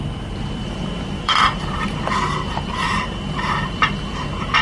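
Kitchenware clinking and knocking: a plastic ladle against a stainless steel pot of curry sauce and bowls. One sharp knock comes about one and a half seconds in, softer clatter follows, and two more sharp knocks come near the end.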